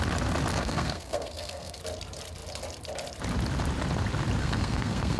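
Shallow stormwater trickling over stones in a rock-lined drainage channel, with scattered drips and splashes. It goes softer for about two seconds in the middle.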